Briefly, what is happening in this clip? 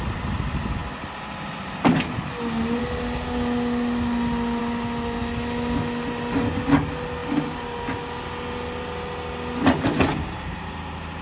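CAT M318F wheeled excavator's diesel engine running under hydraulic load as the boom, arm and bucket move, with a pump whine that comes and goes.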